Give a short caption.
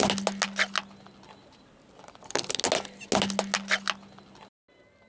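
Car tyre rolling over and crushing small liquid-filled bottles and jars on asphalt: about seven bursts of sharp cracking and crunching, each a quick run of snaps, separated by short silences.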